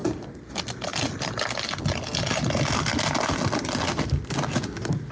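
Foil wrapper of a Panini Mosaic football card pack crinkling and tearing as it is ripped open by hand: a run of crackles, thickest in the middle.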